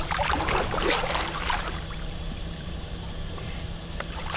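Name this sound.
water splashing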